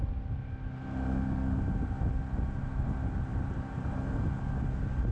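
Small boat's outboard motor running steadily at cruising speed.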